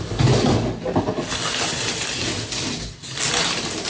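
Baseball cards and pack wrappers being gathered up and slid across a tabletop: a continuous rustle and light scraping with many small clicks, briefly dropping and coming back louder about three seconds in.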